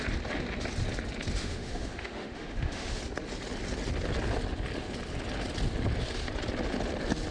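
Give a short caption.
Wind buffeting an action camera's microphone as a mountain bike rolls along a dirt singletrack, with a heavy rumble of tyres and frame over the rough ground and scattered small rattles.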